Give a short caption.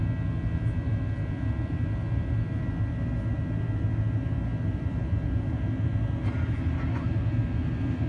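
Cabin noise of a Boeing 737-900ER in the climb after takeoff: the CFM56-7B turbofans give a steady low rumble with a thin steady whine above it.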